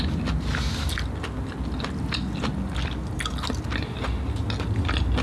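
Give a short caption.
Close-miked chewing and mouth sounds of a person eating steamed mussels in butter sauce, with many short, scattered clicks and smacks.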